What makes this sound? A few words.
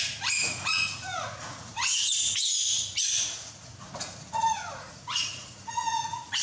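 monkey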